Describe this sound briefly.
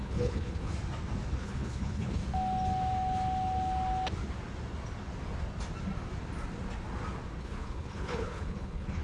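Loaded covered hopper cars of a Norfolk Southern grain train rolling past: a steady rumble with scattered clicks from the wheels.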